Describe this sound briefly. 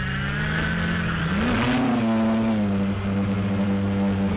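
Traxxas Aton quadcopter's electric motors and propellers spinning up for takeoff.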